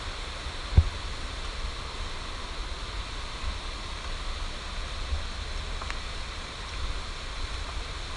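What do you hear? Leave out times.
Steady forest ambience on a handheld camera microphone: an even hiss over a wavering low rumble of wind and handling.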